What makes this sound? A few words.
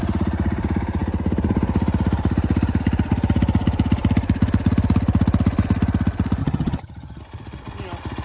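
dirt bike engine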